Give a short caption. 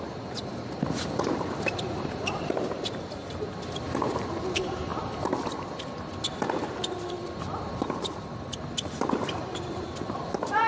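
Tennis rallies on a hard court.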